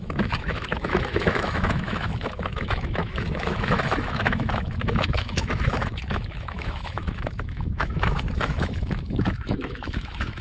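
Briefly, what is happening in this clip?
Water splashing and lapping around an inflatable stand-up paddleboard as it is paddled, with irregular splashes over a steady low rumble.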